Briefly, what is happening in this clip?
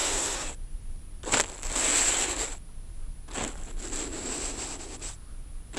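Ink brush dragged across paper, picked up by contact microphones fixed to the sheet.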